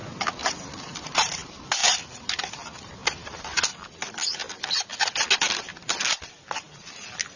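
Plastic toy AWM sniper rifle being handled: an irregular string of sharp clicks and rattles from its plastic parts and magazine.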